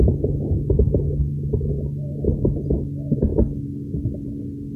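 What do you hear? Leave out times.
Muffled bumps and rubbing right against a covered phone microphone.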